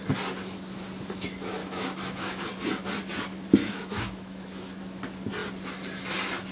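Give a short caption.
A felt marker's 5 mm nib is dragged across plain paper in a quick run of short strokes.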